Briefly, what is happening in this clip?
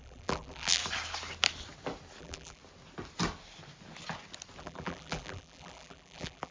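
Pages of a paperback book being flipped and handled by hand: irregular paper rustles and flicks.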